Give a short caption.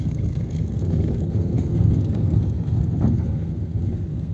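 A car driving slowly on an unpaved forest road, heard from inside the cabin: a steady low engine and road rumble with a few faint clicks.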